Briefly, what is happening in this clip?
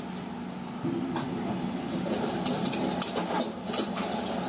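Metal spatula scraping and clanking rapidly against a wok as fried rice is stir-fried over a gas burner, over a steady hum.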